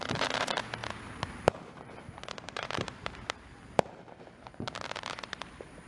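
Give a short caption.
Fireworks going off.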